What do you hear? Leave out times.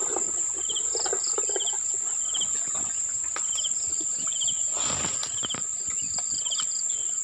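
Insects calling.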